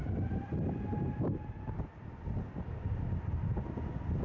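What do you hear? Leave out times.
Jet airliner engines: a heavy rumble with a whine that rises slowly in pitch, and wind buffeting the microphone.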